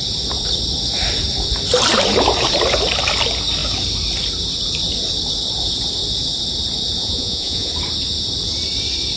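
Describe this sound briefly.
Steady, high-pitched insect chorus over calm water, with the faint dips and drips of a stand-up paddle's strokes.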